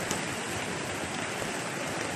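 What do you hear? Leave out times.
Steady rain falling on dense forest foliage, an even hiss with a few faint drop-like taps.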